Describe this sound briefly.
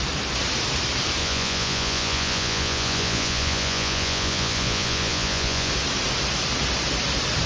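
Heavy monsoon rain falling steadily, an even hiss.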